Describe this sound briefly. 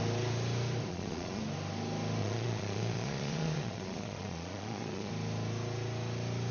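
Twin-turbocharged big-block V8 in a first-generation Camaro SS running loud on a chassis dyno.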